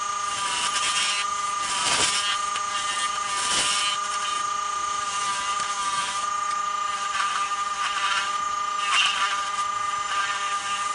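Wood lathe running with a steady motor whine while a turning tool cuts the spinning canary wood and bloodwood workpiece in repeated passes; the sound cuts off suddenly near the end.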